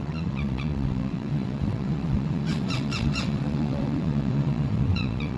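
Rose-ringed parakeets making short, sharp chirps in small clusters: a couple just after the start, four quick ones about three seconds in, and several more near the end. A steady low hum runs under them.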